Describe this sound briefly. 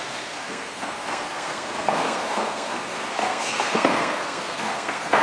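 Irregular knocks and thumps in a large echoing gym hall, from aikido partners stepping and moving on foam floor mats.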